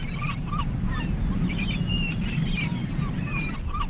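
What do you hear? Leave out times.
A flock of birds calling in many short, overlapping squawks over a steady low rumble.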